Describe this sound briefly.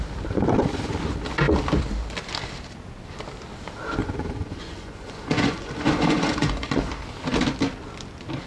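Sheets of newspaper rustling and crackling as they are handled close by, with a few sharp knocks.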